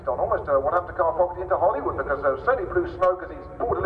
Unnamed Road, Derby, UK - WSB 1999 ... Superbikes ... Superpole ... (contd) ...
WSB 1999 ... Superbikes ... Superpole ... (contd) ... one point stereo to minidisk ...
England, United Kingdom